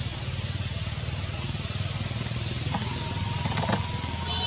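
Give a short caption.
A steady low engine-like rumble with a fast flutter, under a thin steady high whine.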